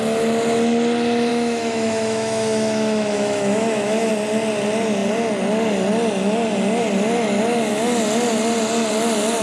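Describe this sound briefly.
Turbocharged diesel engine of a 1970s Ford pickup pulling a sled at full power, held at high revs.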